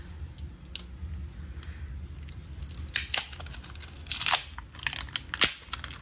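Clear plastic film being peeled off a phone's midframe, crinkling and tearing in a run of crackles that starts about three seconds in, over a steady low hum.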